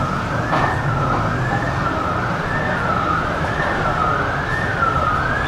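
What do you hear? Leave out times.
Emergency vehicle siren.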